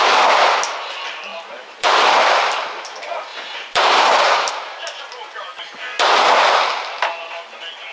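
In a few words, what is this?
pistol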